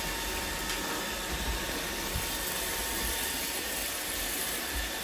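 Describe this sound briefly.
iRobot Roomba robot vacuums running with a steady hum.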